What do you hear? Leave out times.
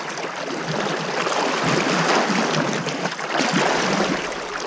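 River water rushing and splashing around a person wading across a river with a strong current.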